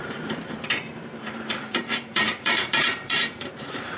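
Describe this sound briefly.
Small metal clicks and ticks from a screwdriver turning screws into a metal amplifier chassis panel.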